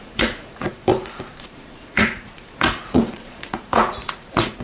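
Fingers poking yellow slime mixed with foam beads, making short, sharp pops at irregular intervals, about ten in all. The foam beads make it a 'weird poke'.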